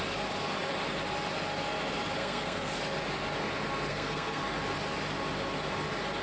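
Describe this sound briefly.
Machinery of a sawdust briquette charcoal production line running steadily: a constant loud drone with several steady hum tones.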